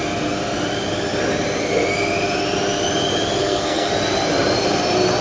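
A jet aircraft's steady rushing noise with several faint whining tones that rise slowly in pitch.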